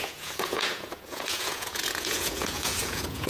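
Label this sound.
paper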